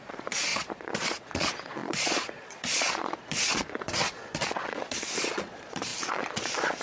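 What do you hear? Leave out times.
Snow brush sweeping snow and frost off a frozen car's glass and bodywork in quick, repeated strokes, each a short scraping swish.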